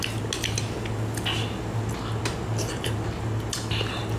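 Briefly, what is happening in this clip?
Close-miked eating of soft hot-pot food: chewing and mouth sounds, with many short sharp clicks of wooden chopsticks against a clear bowl, over a steady low hum.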